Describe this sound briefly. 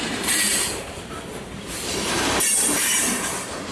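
Freight cars rolling past close by: a continuous rumble of steel wheels on rail, with many irregular clicks over the rail joints and thin high squeals from the wheels.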